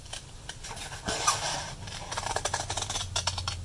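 Scissors cutting paper: a run of faint, irregular snips as a paper cutout is trimmed.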